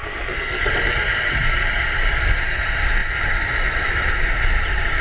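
Avonside saddle tank steam locomotive working toward the listener with a train: its whistle dies away at the very start, then a steady hiss of steam over a low, rough exhaust rumble that grows louder about one and a half seconds in.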